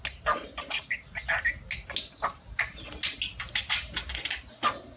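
Budgerigar chattering: a fast, uneven run of short clicks and squeaky chirps.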